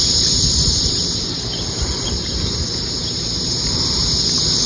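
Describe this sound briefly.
A steady, high-pitched insect chorus.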